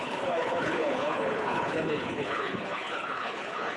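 Indistinct chatter of a crowd of marchers walking along a city street, with several voices talking over one another. It grows gradually quieter toward the end.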